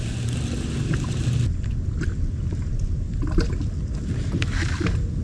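Steady low rumble of wind and water around a kayak on a lake, with a few faint clicks and taps as a baitcasting reel is handled.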